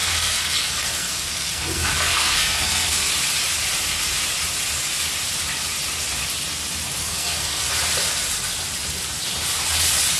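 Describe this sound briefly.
Salmon fillet frying in oil in a pan, sizzling steadily, with several louder spurts of crackling as it is moved and turned with a wooden spatula.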